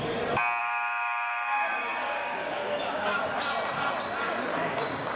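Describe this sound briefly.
Sounds of a basketball game in a gym: a basketball bouncing on the hardwood court and players and spectators calling out, all echoing in the large hall.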